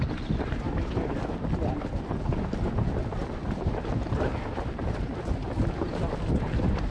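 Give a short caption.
A pack of runners jogging on a tarmac path, with steady footfalls, wind buffeting the microphone, and indistinct chatter from the runners around.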